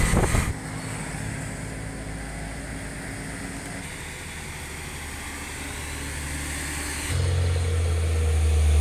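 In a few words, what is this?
truck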